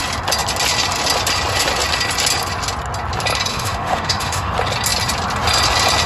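Wood pellets poured from a plastic cup into the steel pellet chute of a homemade rocket stove: a continuous rattling trickle of small hard pellets falling on metal.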